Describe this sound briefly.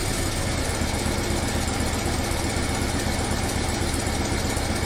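Toro Wheel Horse 267HE ride-on mower's V-twin four-stroke engine running steadily through a new exhaust system.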